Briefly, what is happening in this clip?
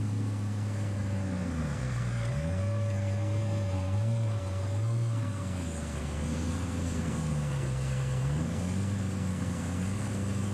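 Koenigsegg CC8S's supercharged V8 idling, blipped by the throttle several times into quick revs that rise and fall back to a steady idle.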